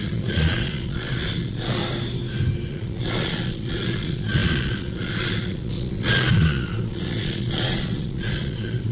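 A man breathing hard and fast through a set of dumbbell snatches, about two breaths a second, with a louder low thud about every two seconds.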